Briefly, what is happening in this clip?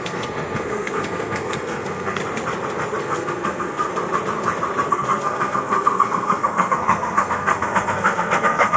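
Miniature steam locomotive and its passenger carriages running past on a miniature railway track.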